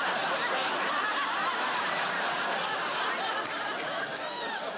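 Studio audience laughing: a long wave of laughter from many people at once, tapering off near the end.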